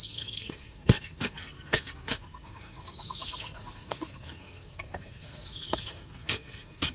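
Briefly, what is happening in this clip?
Shovel blade chopping and scraping into compact dry soil.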